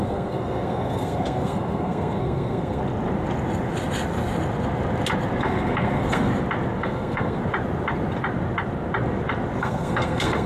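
Steady engine and road noise inside the cab of a Mercedes-Benz Actros lorry on the move. Starting about halfway through, a turn-signal indicator ticks about three times a second for some five seconds, as the lorry signals a lane change.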